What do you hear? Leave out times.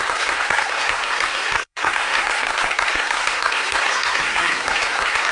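An audience applauding after the last notes of the piece fade.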